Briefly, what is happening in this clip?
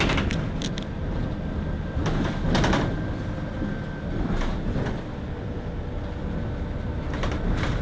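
Heuliez GX 327 city bus standing at a stop with its engine idling: a steady hum with faint whining tones.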